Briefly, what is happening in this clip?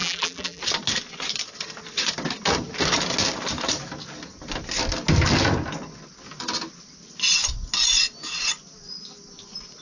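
Irregular clinks and clatters of utensils and dishes being handled, with a steady high-pitched hiss behind them.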